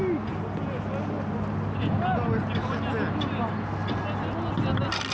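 Players' shouts and calls carrying across an outdoor football pitch, short and scattered, over a steady low hum. Near the end comes one short, sharp noise.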